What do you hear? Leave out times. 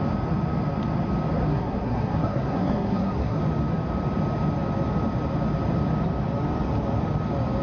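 Steady cabin noise inside a Bombardier CS100 airliner on approach with its flaps extended: the rumble of its Pratt & Whitney PW1500G geared turbofans and rushing air, with a thin steady high tone over it.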